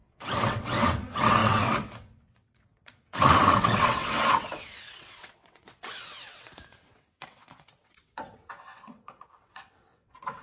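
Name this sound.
power drill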